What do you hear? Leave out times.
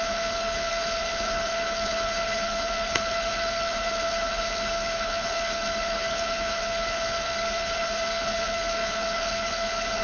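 Steady electrical hum and whine with a constant hiss, heard on the cockpit's intercom audio feed rather than the engine itself.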